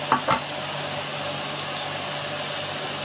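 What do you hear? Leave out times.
Chicken hearts and sliced onion frying in oil in a pan: a steady, even sizzle.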